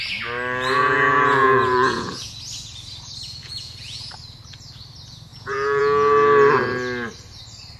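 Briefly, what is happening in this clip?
Cattle mooing.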